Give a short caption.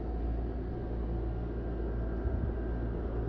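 Steady whir of a through-wall packaged terminal air conditioner (PTAC) running, with a faint steady hum over a low rumble that swells and fades.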